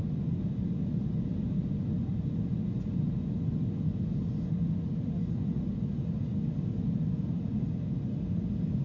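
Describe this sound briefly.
Steady, deep cabin rumble of a Ryanair Boeing 737's jet engines and rushing airflow, heard from a seat beside the engine during the descent to land.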